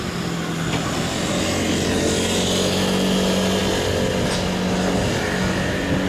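An engine droning steadily with a low hum, swelling to its loudest about two and a half to three and a half seconds in and then easing off slightly.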